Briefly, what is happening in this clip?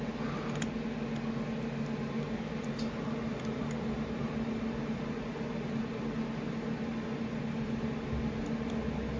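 Lock pick working the pins inside an Assa Ruko Flexcore high-security cylinder.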